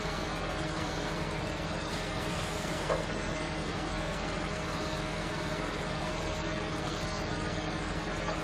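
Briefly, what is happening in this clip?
Sheet-piling rig running with a steady mechanical drone.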